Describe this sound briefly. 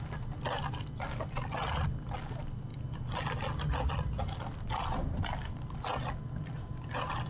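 Football trading cards and opened card packets being handled and sorted by hand for counting.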